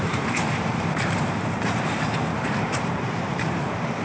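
Footsteps on a dirt forest path strewn with dry fallen leaves: soft crunches and clicks at a walking pace, over a faint low rumble.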